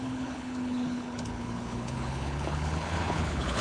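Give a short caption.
Level crossing barrier finishing its rise.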